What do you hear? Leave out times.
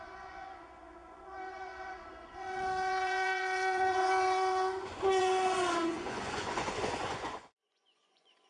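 Electric locomotive's air horn sounding in several long blasts, the last one falling in pitch.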